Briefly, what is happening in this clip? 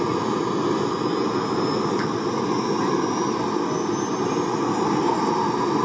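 Small gas-turbine engine of a radio-controlled model jet running, a steady loud rush with a high whine that climbs slowly in pitch.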